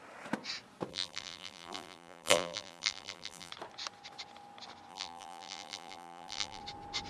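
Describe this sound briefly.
Footsteps and handling knocks as a person walks out through a door.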